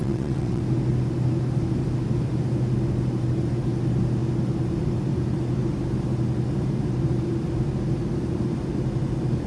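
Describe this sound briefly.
Aeroplane cabin interior in flight: a steady drone of engines and airflow, with a constant low hum running under it.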